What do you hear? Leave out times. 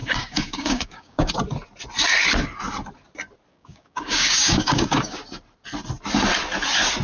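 Cardboard shipping box being handled and pulled open: irregular scraping and rubbing of cardboard on cardboard, in bursts with short pauses, mixed with a few sharp clicks and knocks.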